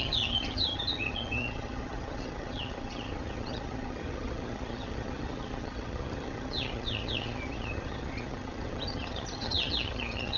Sound effects > Vehicles
250427-15h12 Gergueil Car startup and passby
Subject : A car staring up then drying by Date YMD : 2025 04 27 15h12 Location : Gergueil France. Hardware : Zoom H5 stock XY capsule. Weather : Processing : Trimmed and Normalized in Audacity.